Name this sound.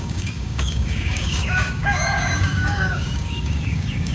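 animal call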